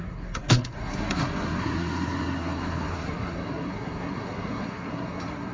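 Case IH Magnum tractor's diesel engine running steadily, with one sharp knock under a second in.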